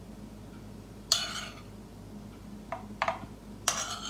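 A metal spoon scraping and clinking against a ceramic bowl while scooping pasta sauce: four short strokes, the first and last drawn out into brief scrapes.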